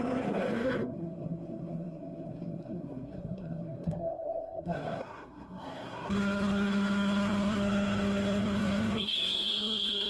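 Makera Carvera desktop CNC mill: a short motor whir near the middle, then about five and a half seconds in its spindle runs with a steady whine over a hum. About eight and a half seconds in, a higher whine joins and the sound grows louder as the single-flute bit starts milling the 6061 aluminium plate.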